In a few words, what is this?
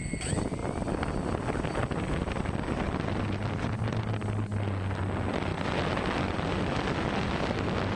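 drone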